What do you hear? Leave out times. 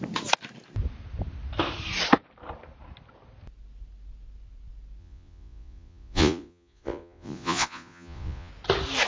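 Compound bow (APA Mamba 34) being handled and shot: a few light clicks and rustling.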